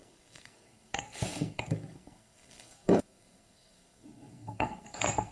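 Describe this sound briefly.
Metal clinks and clicks as the parts of a restored dividing head are handled and the spindle is fitted into its housing. A few scattered clicks and taps come first.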